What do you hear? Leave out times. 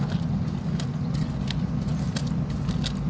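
Hereford bull eating fibrous green stalks from a feed trough: irregular crackling and snapping as the stalks are bitten and chewed, over a steady low rumble.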